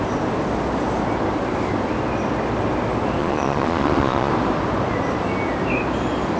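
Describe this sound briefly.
Steady outdoor background noise, an even rush with no distinct events, with faint high-pitched bird chirps now and then.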